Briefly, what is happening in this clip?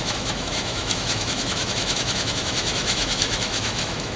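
Hand riddle sifting foundry moulding sand into a casting flask.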